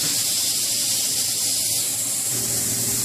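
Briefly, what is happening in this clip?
Kitamura Mycenter 1 vertical machining center running, with a steady high hiss.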